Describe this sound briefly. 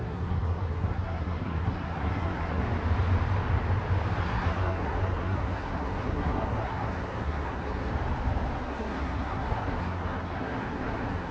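Downtown street traffic.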